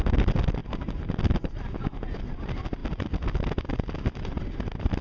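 Wind rushing and buffeting over the microphone while the Hollywood Rip Ride Rockit roller coaster train rumbles and rattles along the track at speed.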